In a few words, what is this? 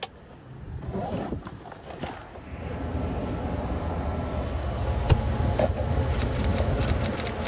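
freezer condensing unit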